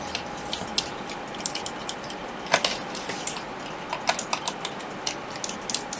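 Small, scattered clicks and taps of a screwdriver and fingers working the metal bracket over the display cable connectors of an opened MacBook Pro A1706 logic board, with one sharper click about two and a half seconds in.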